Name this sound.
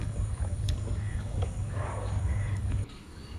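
cow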